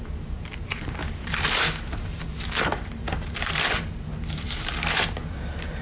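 Bible pages being turned by hand: a run of quiet paper rustles, the loudest about one and a half seconds in and another about three and a half seconds in, while looking for a passage.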